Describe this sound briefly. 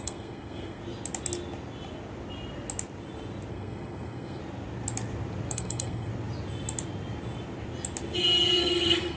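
Scattered sharp computer clicks from a pointer being used to select and drag text boxes.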